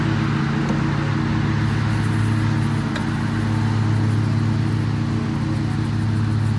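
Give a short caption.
A steady low mechanical hum with a fainter even hiss above it, unchanging throughout.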